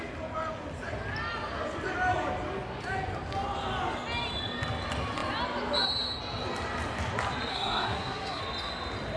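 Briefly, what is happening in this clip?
Basketball game on a hardwood gym floor: the ball bouncing as it is dribbled, with short high squeaks of sneakers on the court, all echoing in a large hall over spectators' voices.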